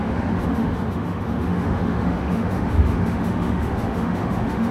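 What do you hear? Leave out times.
Coloured pencil scratching on paper in quick, repeated short strokes while colouring in, over a steady low hum, with two soft knocks.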